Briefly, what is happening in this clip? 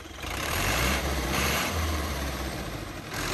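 Fiat 640 tractor's four-cylinder diesel engine running as its hydraulic front blade pushes and scrapes loose gravel, with a rough crunching of stones over the steady engine note.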